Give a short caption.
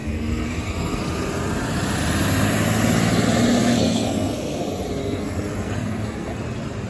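Heavy trucks' diesel engines running in street traffic, a steady rumble with cars around.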